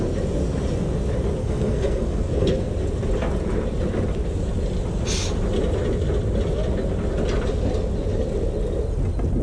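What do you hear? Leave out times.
Vintage electric tram rolling slowly over depot tracks: a steady low rumble with scattered clicks from the wheels.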